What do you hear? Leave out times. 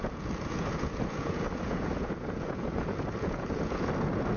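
A vehicle driving along a road: steady engine and road noise that runs on without a break.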